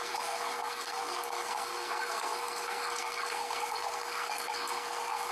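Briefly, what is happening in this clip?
Thin streams of water falling steadily through a homemade Kelvin's water dropper, a constant trickling and splashing while the device builds up charge.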